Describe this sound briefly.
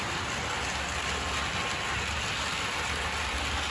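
HO scale model freight train of Tyco boxcars behind Kato Santa Fe Dash 9 and GP35 locomotives, rolling along sectional track with a steady clatter of small wheels on rail and a low motor hum.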